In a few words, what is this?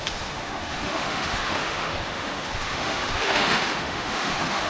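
waves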